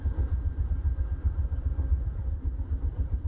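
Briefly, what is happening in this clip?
Steady low diesel rumble with a constant hum from a stopped Amtrak passenger train, its engine idling.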